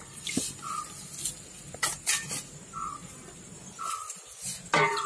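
Buttermilk finishes pouring into a steel bowl at the very start. After that, a few faint short chirps come about a second apart, with one sharp click about two seconds in.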